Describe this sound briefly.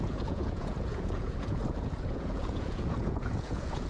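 Wind buffeting the microphone with a steady low rumble, over sea water washing against the rocks of a jetty.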